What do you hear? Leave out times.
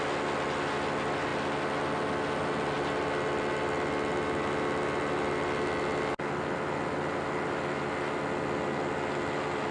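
Engine and propeller of a powered paragliding aircraft running steadily in flight, heard close up from on board as a loud, even drone with wind noise over it.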